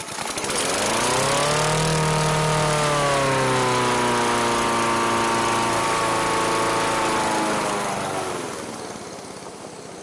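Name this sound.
lawn mower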